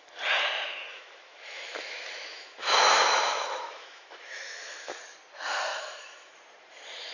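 A person breathing hard from the effort of climbing a steep path: about five heavy breaths roughly a second and a half apart, the loudest about three seconds in.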